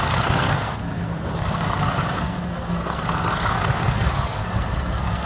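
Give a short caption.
English Electric Class 37 diesel locomotive's V12 engine under load, working hard with thrash as it pulls its train away, a high whistle above the engine note.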